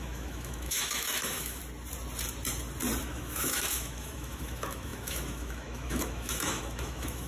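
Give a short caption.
Cardboard shipping carton being pulled open and unpacked by hand, with scattered sharp rips, flaps and knocks of the cardboard.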